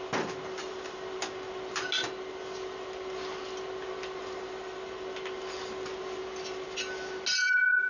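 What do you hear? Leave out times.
Steel box-section offcuts knocked and set down on a steel workbench: scattered clanks and taps.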